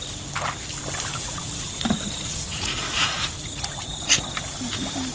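Feet wading through shallow water in a flooded rice paddy, with a few splashes and sloshes about a second apart.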